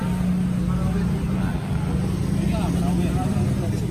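A motor vehicle engine running steadily, a constant low hum, with faint voices of other people talking in the background.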